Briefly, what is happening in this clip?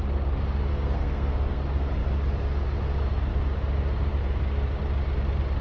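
Agusta A109 police helicopter running on the ground, a steady drone of its turbine engines and rotor that does not change.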